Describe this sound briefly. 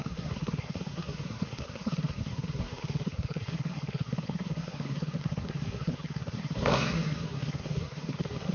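Two dirt bike engines idling steadily.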